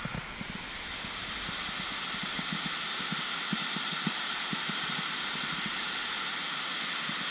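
Tall multi-tiered waterfall cascading over rock: a steady hiss of falling water, with irregular low thumps scattered through it.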